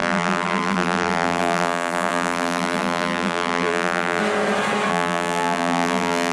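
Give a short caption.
A pack of front-wheel-drive Stinger-class race cars at racing speed, several engines heard at once. They rev up and fall off in overlapping sweeps as the cars go down the straights and through the turns, making a steady, dense drone.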